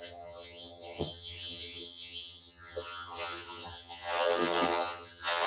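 Water sloshing and splashing as a man wades through shallow river water toward the bank, carrying a gill net. The splashes grow louder over the last two seconds, and faint bird chirps come before them.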